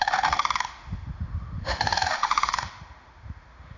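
Sandhill cranes calling: two loud, rolling, rattling calls about a second apart, each a little under a second long.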